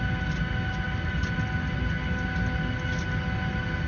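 Steady cabin noise inside a Boeing 737-900ER on the ground during pushback: a low rumble with a steady high-pitched whine over it.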